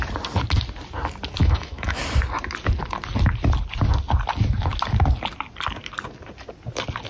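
Border collie gnawing and crunching a hard chew treat: irregular bites and crunches with low thuds as the jaws work. The chewing thins out over the last two seconds.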